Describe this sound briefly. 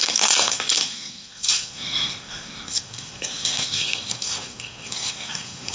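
A Magic.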